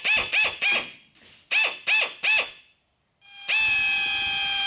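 Handheld power drill with a twist bit, its trigger pulsed in about seven short bursts that each spin up in pitch while the bit is started on a marked spot. After a brief pause it runs at a steady whine as it drills the screw hole.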